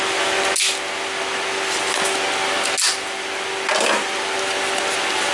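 A small cardboard product box handled in the hands: four short scrapes and rustles, the longest about three and a half seconds in, over a steady background hum.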